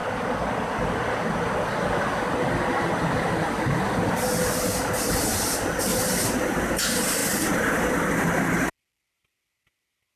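SEPTA electric commuter train pulling into the platform, its wheels and running gear rumbling loudly and building slightly, with four short hisses of air between about four and a half and seven and a half seconds in. The sound cuts off abruptly at a video cut, leaving near silence.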